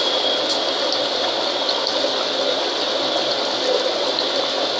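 Chicken karahi gravy boiling hard in a large aluminium pot: a steady bubbling with faint small pops as the masala cooks down.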